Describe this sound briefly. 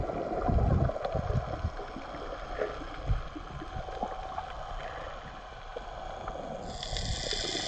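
Muffled underwater water noise, an uneven low swishing and gurgling of sea water.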